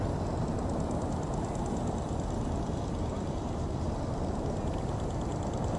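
Steady low outdoor background rumble of an open city square, with no single distinct event standing out.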